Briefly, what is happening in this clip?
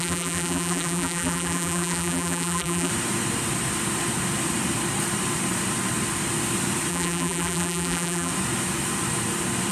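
Steady hum of a ventilation fan.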